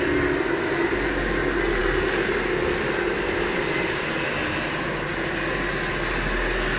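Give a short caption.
Steady whirring and hum of radio-controlled scale construction models working: electric drive motors and hydraulic pumps.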